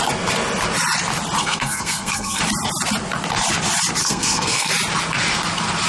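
Hands rubbing and smoothing paper and card stock, pressing a freshly glued patterned paper panel flat inside a card box, with a continuous dry rubbing and scraping.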